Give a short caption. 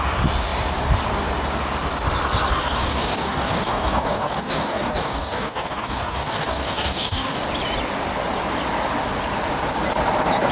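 Insects chirping in the meadow grass: rapid high-pitched trills repeated in short runs, one after another.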